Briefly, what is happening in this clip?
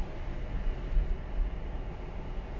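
A car driving: a steady low rumble of road and engine noise.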